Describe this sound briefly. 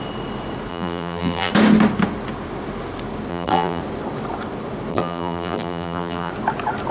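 Knocks and clatter of a microwave and a glass measuring cup being handled.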